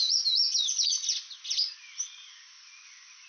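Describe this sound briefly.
Songbirds calling and singing.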